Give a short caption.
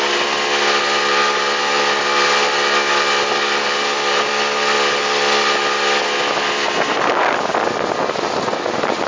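30 hp Yamaha outboard running steadily at speed, driving an alloy long boat through short chop.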